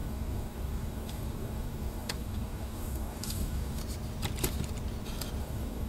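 A handful of faint, scattered clicks and ticks from hands handling an HO-scale model locomotive chassis and needle oiler while its drive is oiled, over a low steady hum.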